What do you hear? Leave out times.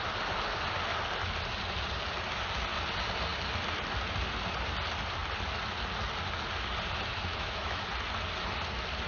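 Model railway tank wagons rolling past on the track: a steady, even rushing of the metal wheels on the rails, with a low hum underneath.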